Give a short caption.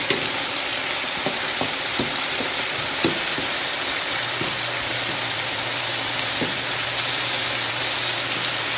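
King oyster mushroom slices sizzling steadily in oil in a nonstick frying pan, with a fork clicking against the pan now and then as they are turned.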